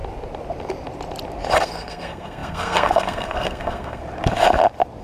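Close handling noise in a kayak: clothing and gear rustling and scraping, with a few sharp knocks, loudest about three seconds in and again in a quick cluster about four and a half seconds in.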